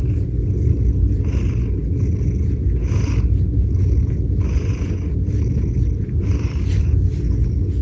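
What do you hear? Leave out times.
Silver Bengal cat purring close up, a steady low rumble.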